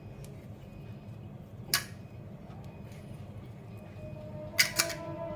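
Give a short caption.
Sharp clinks and clatters of kitchen utensils and dishes as steamed cakes are lifted out and set on a metal wire cooling rack.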